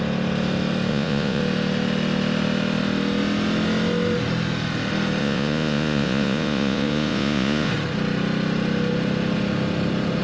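Ducati Supersport's V-twin engine running under way, its note steady apart from two brief dips about four and eight seconds in.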